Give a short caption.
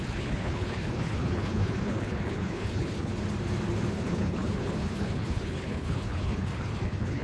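Covered gondola cars of a freight garbage train rolling past on the rails, a steady, continuous wheel-on-rail noise.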